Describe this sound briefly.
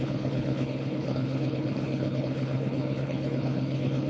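BMW E39 540i's 4.4-litre V8, running without catalytic converters, heard at the exhaust. It idles steadily.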